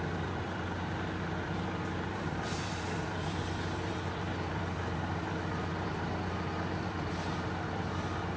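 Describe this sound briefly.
Diesel engine of a heavy truck running steadily as it is driven slowly onto a ferry's car deck.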